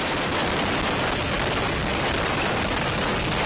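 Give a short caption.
Heavy wind rushing over the microphone of a camera mounted on a moving motorcycle, with the motorcycle's engine running underneath.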